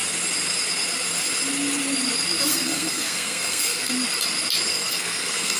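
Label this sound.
spoon clink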